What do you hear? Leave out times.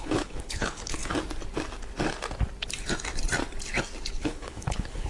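Soft powdery ice being bitten and chewed close to a lapel microphone: a dense, continuous run of crisp crunches and crackles.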